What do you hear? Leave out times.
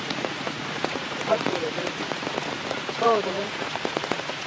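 Steady rain falling on forest leaves and branches.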